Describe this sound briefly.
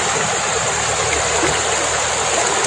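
Shallow river running over rocks: a steady rush of flowing water.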